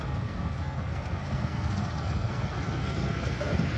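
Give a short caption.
A miniature ride-on train passing close by.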